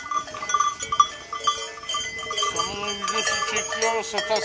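Livestock bells ringing steadily around a grazing herd, with faint animal calls about three seconds in.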